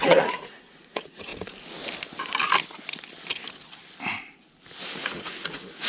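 Irregular scuffs, rustles and small clicks of hands working a pike tip-up over an ice hole while the bait is lowered and the depth measured. A short squeak comes just before four and a half seconds in.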